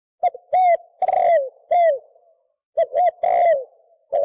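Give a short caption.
Turtle dove (bato-bato) cooing.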